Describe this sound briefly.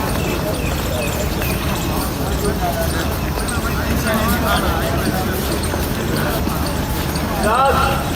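Chatter of many people around an athletics track, heard from a distance over a steady low rumble.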